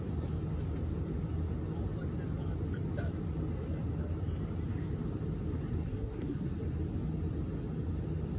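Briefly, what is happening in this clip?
Airbus A320 cabin noise heard from a window seat over the wing during the descent: a loud, steady, deep rumble of engines and airflow that holds level throughout.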